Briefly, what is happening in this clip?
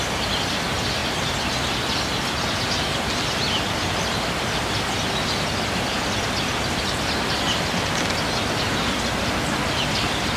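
Steady outdoor background noise, an even hum and hiss, with faint, scattered short high chirps from small birds.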